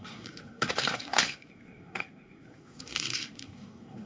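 A magazine being pushed into an airsoft spring M1A rifle: a cluster of plastic clicks and rattles about a second in, ending in a sharp snap as it seats. A single click follows, then a short scraping clack from the rifle being handled near the end.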